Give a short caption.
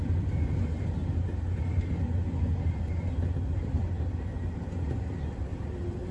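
Nankai 1000 series electric train heard from inside the driver's cab while running.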